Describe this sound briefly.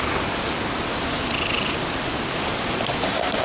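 Ragdoll cat purring steadily while being brushed.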